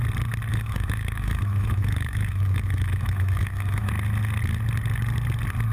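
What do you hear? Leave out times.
Yamaha FJR1300's inline-four engine running steadily while under way, heard through a camera on the front fairing. A constant rapid clicking comes from the camera mount, which is not secure enough on the fairing.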